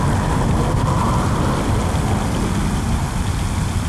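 Wind buffeting the microphone: a steady hiss over a rough, fluctuating low rumble, with one small knock about a second in.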